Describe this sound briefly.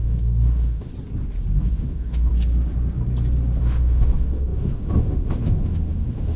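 Off-road 4x4 engine running in low gear as the vehicle crawls up a rough, overgrown track, with frequent knocks and rattles from the bumps.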